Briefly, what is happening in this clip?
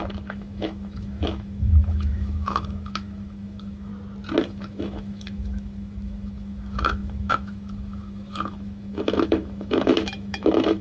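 Slate chips being bitten and chewed close to the microphone.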